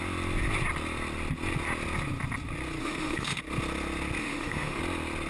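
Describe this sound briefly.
Off-road motorcycle engine pulling up a steep dirt trail climb, its revs rising and falling with the throttle. Rattles come from the bike bouncing over rough ground, with a couple of sharp knocks.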